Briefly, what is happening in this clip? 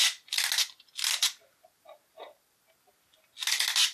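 Toy blaster's wind-up knob and clockwork mechanism clicking and ratcheting in four short bursts as it is wound and released, the action feature of pulsing barrels working poorly, which the owner thinks is down to a messed-up mechanism inside.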